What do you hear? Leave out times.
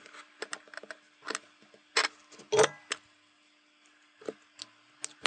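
Scattered sharp clicks and taps of a small circuit board and through-hole LEDs being handled and turned over on a desk.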